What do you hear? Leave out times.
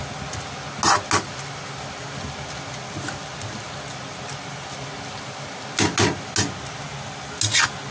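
Metal tongs scraping and clicking against a pan while tossing noodles and chopped greens. The sharp short strokes come in four groups, with quiet pauses between them.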